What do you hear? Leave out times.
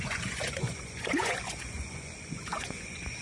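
Shallow pond water splashing and sloshing in several short bursts as hands grope along the muddy bottom for freshwater crayfish.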